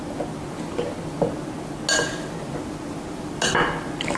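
Utensils clinking against a glass mixing bowl as baking ingredients are combined: a few soft taps, then two sharp ringing clinks about a second and a half apart, the second followed by a quick run of smaller clinks near the end.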